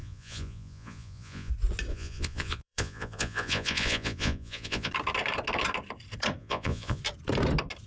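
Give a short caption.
Ratcheting wrench clicking in quick runs as it tightens an oil cooler line fitting on a new radiator.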